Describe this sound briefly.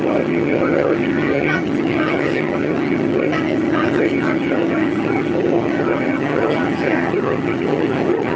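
Walt Disney World monorail running at speed, heard from inside the car as a steady low drone, with passengers talking indistinctly over it.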